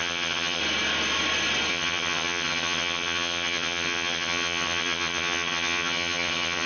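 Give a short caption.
Steady drone of a portable air compressor running to supply plant air: a constant rushing noise with several high, unchanging whine tones.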